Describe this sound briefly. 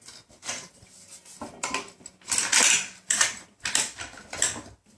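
A Weatherby PA-459 pump-action shotgun being handled and lifted from its cardboard shipping box: bursts of scraping, rustling and clicking of the gun against the cardboard and packaging, broken by short pauses.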